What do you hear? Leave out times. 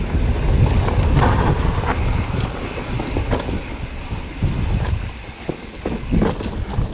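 Mountain bike riding fast down a rough dirt trail: wind buffeting the microphone and the bike rattling, with scattered knocks from bumps.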